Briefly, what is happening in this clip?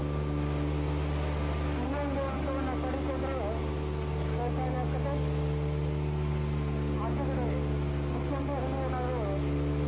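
Diesel tractor engines running loud and steady with a strong low hum, as two tractors coupled back to back pull against each other in a tochan tug-of-war. A crowd's voices shout over them.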